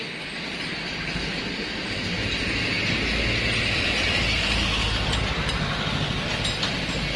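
A motor engine running, a low rumble that grows louder about one and a half seconds in and then holds steady.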